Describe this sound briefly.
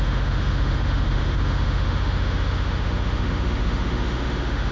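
Vehicle engine idling steadily while stopped in traffic: a constant low hum with an unchanging pitch.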